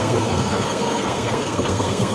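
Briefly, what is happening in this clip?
Fishing boat's engine running under a steady hissing wash of water and masses of small fish thrashing in the net.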